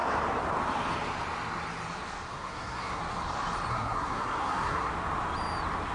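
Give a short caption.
Road traffic noise swelling and fading as vehicles pass, over a steady low hum.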